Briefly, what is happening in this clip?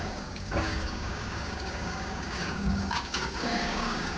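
Automatic valve-lifter drilling and chamfering machine at work.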